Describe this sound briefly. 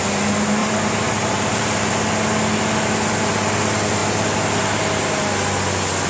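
Truck-mounted borewell drilling rig running while drilling an ODEX tube well, its engine and drilling machinery making a steady loud drone. The engine's note shifts in pitch and load several times.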